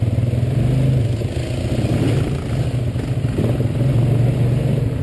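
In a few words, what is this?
ATV engine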